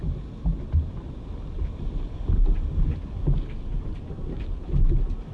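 Wind buffeting the microphone and choppy sea water slapping a drifting jet ski, heard as an uneven low rumble with irregular thumps a second or so apart.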